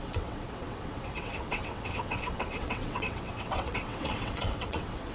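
Light, irregular clicking and tapping of a graphics card being fitted into a motherboard's PCIe slot on an open test bench, with a few sharper clicks about half a second in and near the end.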